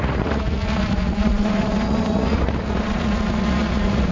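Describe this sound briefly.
Quadcopter drone's electric motors and propellers, heard from its onboard camera, whining steadily as it flies, the pitch of the upper tones wavering as the throttle shifts.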